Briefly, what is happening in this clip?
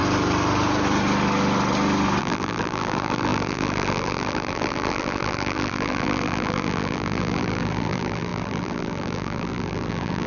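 Yardworks self-propelled gas lawn mower engine running steadily while cutting grass.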